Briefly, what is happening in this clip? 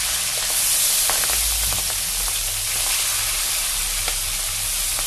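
Shell-on prawns coated in turmeric and salt sizzling loudly in hot oil in a kadhai as they are laid in one by one, a steady hiss with scattered small pops of spattering oil.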